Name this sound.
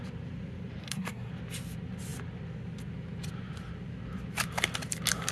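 foil wrapper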